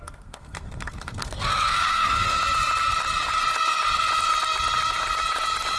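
A girl's long, high held vocal call into a microphone over the stage PA, sustained on one pitch for about five seconds and starting about two seconds in. Scattered clicks come before it.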